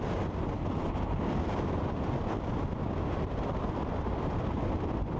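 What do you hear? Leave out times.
Loud, steady wind noise on the microphone with the rush of water from a 400-horsepower 22-foot Liberator powerboat running at speed, its engine running underneath.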